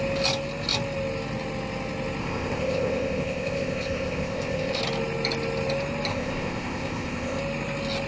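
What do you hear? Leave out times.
JCB backhoe loader's diesel engine running steadily under digging work, with a constant high whine over it. A few short sharp knocks come now and then as the bucket works the soil.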